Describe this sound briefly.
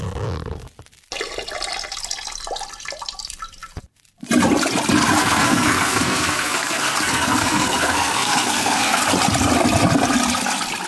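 Two short sounds with hard cuts between them.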